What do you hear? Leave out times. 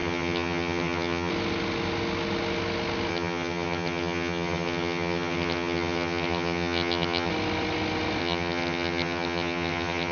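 Diesel engine of a Ponsse Scorpion harvester idling steadily.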